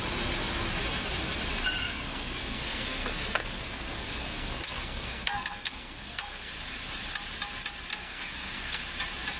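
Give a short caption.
Food sizzling and frying on a flat-top griddle, with many sharp clicks and scrapes of a metal spatula and tongs against the hot plate.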